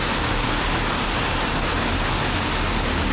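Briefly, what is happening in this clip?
Heavy rain falling steadily on a city street, an even hiss, with a low rumble of passing traffic that swells and fades several times.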